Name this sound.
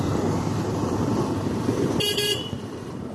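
vehicle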